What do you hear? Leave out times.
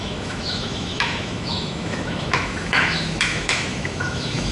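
Hand work in a car's engine bay: scattered sharp clicks and knocks of clamps, fittings and tools being handled while the coolant hoses are taken off.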